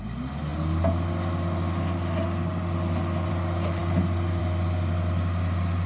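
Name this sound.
track loader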